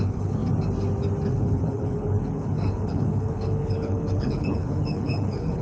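Z2N double-deck electric train, motor coach Z 20783, standing at the platform with its equipment running: a steady hum over a deep rumble, with faint tones slowly drifting in pitch.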